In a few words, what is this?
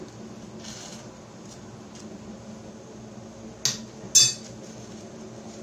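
spoon and pot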